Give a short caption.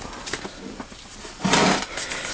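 Paper pages of a thick book being leafed through and handled, with soft rustling and occasional sharp taps and bumps.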